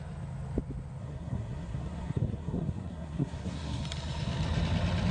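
Diesel engine of an EMD MP15AC switcher locomotive running steadily, mixed with a car driving past close by; the sound grows louder over the last couple of seconds.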